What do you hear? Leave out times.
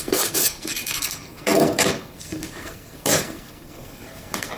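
Vegetable peeler scraping strips of skin off an eggplant, with irregular knocks and clatters of the eggplant and utensils on a plastic cutting board.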